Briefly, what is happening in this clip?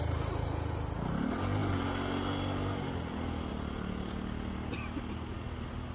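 Motor vehicles passing on the road.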